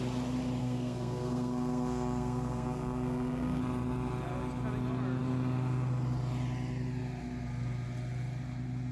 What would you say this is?
Sound effects > Other mechanisms, engines, machines
MACHGrdn-Samsung Galaxy Smartphone, CU Lawnmower, Commercial, Slow Pass By Nicholas Judy TDC
A Scag V-Ride III Fuel Injected lawnmower passing by.
Phone-recording, slow, commercial, lawnmower, pass-by